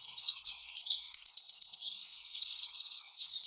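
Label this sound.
chirping chorus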